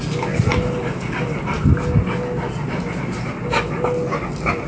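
A dog panting, with the small clicks and crunches of another dog eating dry kibble from a steel bowl, and two low thumps in the first two seconds.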